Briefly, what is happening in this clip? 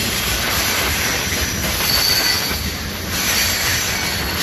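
Loaded coal hopper cars of a long freight train rolling steadily past: a continuous clatter and rumble of steel wheels on the rails, with a faint high wheel squeal coming and going.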